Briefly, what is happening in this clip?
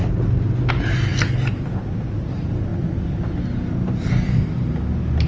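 A few light clicks and rustles of wire connectors being handled and plugged back into an amplified speaker's circuit board, over a low steady hum.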